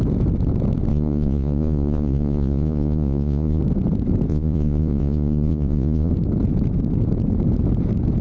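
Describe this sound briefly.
Motorcycle riding along a gravel road: a steady low rumble of wind buffeting on a helmet-mounted microphone, mixed with engine and tyre noise.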